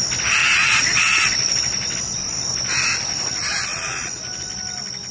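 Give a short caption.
Rainforest insects calling: short, repeated buzzing trills over a steady high-pitched whine, slowly fading out.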